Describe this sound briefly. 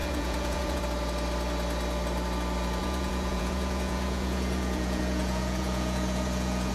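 Truck-mounted crane's engine running steadily as the crane lifts a cut tree top.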